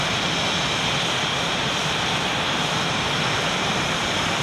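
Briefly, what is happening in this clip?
Blue Angels F/A-18 Hornet jet engines (General Electric F404 turbofans) running steadily with a loud rush and a high-pitched whine that wavers slowly.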